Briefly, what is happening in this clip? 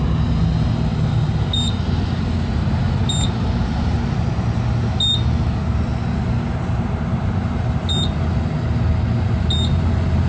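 Gas pump keypad beeping as a ZIP code is keyed in.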